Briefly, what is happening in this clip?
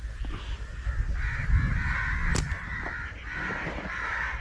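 A crowd of birds calling continuously, with crows cawing among them.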